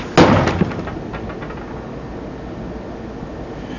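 A hard punch with a 3D-printed ABS knuckle duster into a mounted 2x4: one sharp, loud smack about half a second in, followed by a few small clicks. The blow busts out the top of the printed finger and the bottom of the finger guard.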